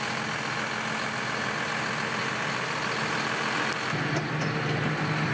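John Deere tractor's diesel engine running steadily; its low hum grows stronger about three and a half seconds in.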